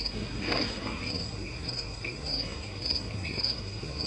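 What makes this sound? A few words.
cricket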